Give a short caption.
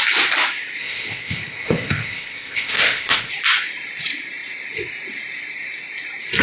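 Packing tape being pulled off the roll and pressed onto a cardboard carton, heard as a series of short scraping and crackling sounds.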